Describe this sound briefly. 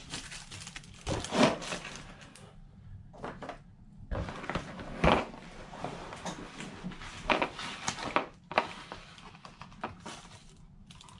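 Shredded crinkle-paper packing fill and a cardboard box being handled: irregular rustling and crinkling, with scattered knocks and taps as items are lifted out and set down.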